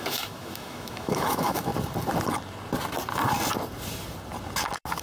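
Irregular knocks, scrapes and rustles of the camera being handled and moved about, with a louder clunk just before the end.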